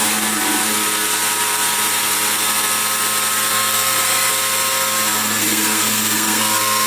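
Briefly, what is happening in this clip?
Flatbed CNC cutting plotter running.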